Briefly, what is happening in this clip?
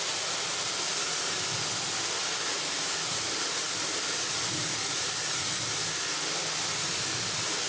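Pressure washer spray hissing steadily as it blasts a John Deere combine harvester.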